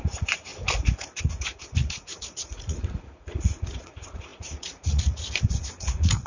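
Scissors snipping through a folded sheet of paper, a quick irregular run of snips with the paper rustling, over dull low bumps from handling on the table.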